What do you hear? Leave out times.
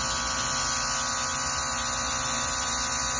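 Cordless portable touch-up spray gun's small motor running with a steady buzz.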